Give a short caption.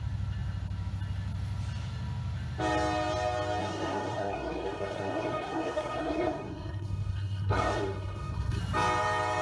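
Norfolk Southern freight train approaching a grade crossing behind its lead locomotive, EMD SD70ACe NS 911.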